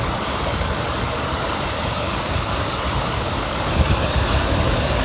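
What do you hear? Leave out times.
Nidec brushless oven fan.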